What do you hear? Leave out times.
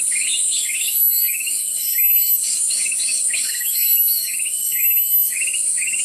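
Forest insects keep up a steady high-pitched drone while small birds chirp over it.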